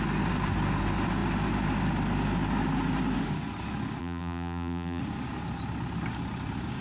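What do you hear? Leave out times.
JCB 3DX backhoe loader's diesel engine running steadily as the machine works across the soil.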